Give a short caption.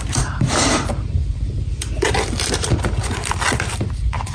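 Notebooks and plastic-wrapped stationery being moved about in a desk drawer: paper and plastic rustling with light knocks and clicks in short separate bursts.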